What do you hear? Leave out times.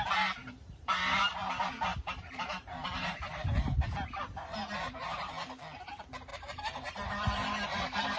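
A flock of domestic geese honking almost without pause, many calls overlapping, at feeding time around their trough.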